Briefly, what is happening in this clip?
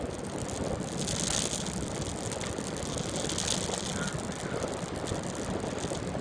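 Steady rush of wind on the microphone, mixed with tyre noise, from a bicycle rolling along a paved road.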